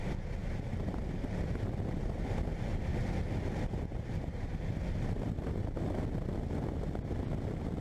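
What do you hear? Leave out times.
Car engine running hard at high revs inside the cabin at track speed, mixed with steady wind and road noise.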